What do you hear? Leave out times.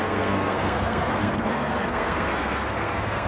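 Noise of an old VHS tape starting to play.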